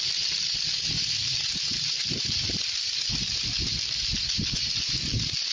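Several lato-lato clackers, pairs of hard plastic balls on strings, knocking together rapidly and without pause, the clacks of the different players overlapping into a dense rattle.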